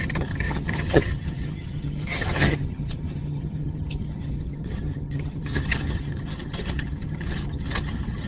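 Steady low hum of a parked car's engine idling, with a few short clicks and light rustles as a fountain-drink cup is handled and sipped through a straw.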